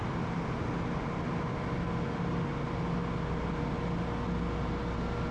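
Steady rumble and hum of a train standing at a terminal platform, with a few held tones over an even noise.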